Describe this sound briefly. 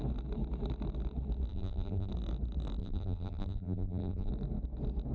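Steady wind rush and road rumble on the microphone of a camera mounted on a racing bicycle moving at speed, with scattered short clicks and knocks from the bike.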